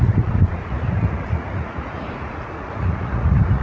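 Wind buffeting the microphone: an uneven low rumble in gusts, strongest in the first second, easing in the middle and rising again near the end.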